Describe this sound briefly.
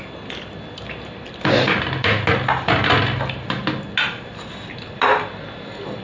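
Fingers mixing rice on a steel plate, with small clicks and scrapes, and chewing.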